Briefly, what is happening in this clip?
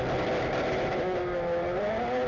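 Engine of a 536 bhp Ford Focus hillclimb race car, heard from inside the cabin: it idles steadily.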